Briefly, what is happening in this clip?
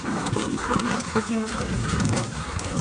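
Indistinct talking from people nearby, over the faint hoofbeats of a horse cantering on a sand arena.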